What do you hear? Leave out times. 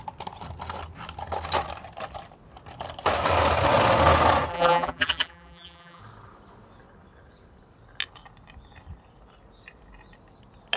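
Glass marbles rolling and clattering along wooden marble-run tracks.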